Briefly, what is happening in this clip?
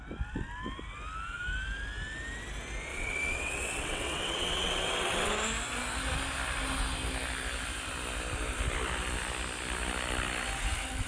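Beam E5 electric RC helicopter spooling up.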